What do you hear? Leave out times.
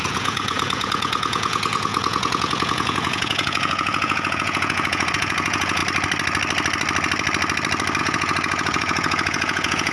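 Engine of a concrete mixer machine running steadily with a fast, even knocking beat.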